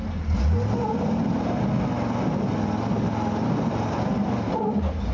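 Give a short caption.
A modified flat-fender Jeep's engine revs and eases off under load as the Jeep crawls over the concrete-slab obstacle.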